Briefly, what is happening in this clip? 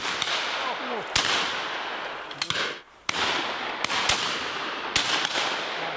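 Shotgun fire on a driven pheasant shoot: a dozen or so sharp shots at irregular intervals, some close and loud and others more distant, with echo filling the gaps between them.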